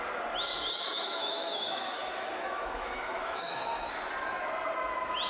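A referee's pea whistle blowing: one long blast of about a second and a half, a short blast, then another starting near the end, over background voices.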